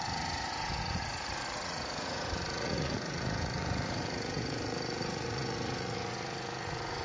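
Hydraulic soil-brick press running, its electric motor and hydraulic pump giving a steady hum over a fast mechanical rattle.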